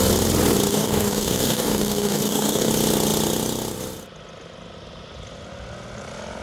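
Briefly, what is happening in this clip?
Homemade paramotor's Yamaha two-stroke engine (RX100 crankcase, DT125 cylinder) running on a test run after its ignition flywheel was repaired and retimed, revs rising and falling a few times with the hand throttle.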